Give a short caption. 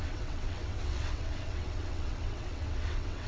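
A steady low rumble of background noise, with a few faint soft brushing sounds as fingers pat and rub cream into the skin.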